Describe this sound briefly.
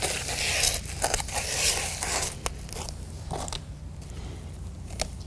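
Adhesive-backed hook-and-loop strip being peeled from its backing and pressed along the edge of a molded foam bed-liner floor piece: intermittent tearing and crinkling of the backing, with a few short sharp ticks.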